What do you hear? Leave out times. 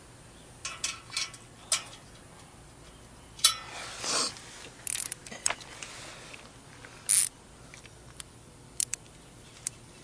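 Socket ratchet clicking in short runs, with scattered metal clinks and rattles of tools and nuts being handled on a steel brush-guard bracket.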